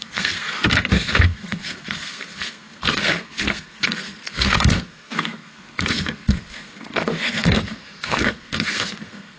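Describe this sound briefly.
Camp cooking gear being handled: irregular knocks and clatter with some rustling, many separate sharp sounds in no rhythm.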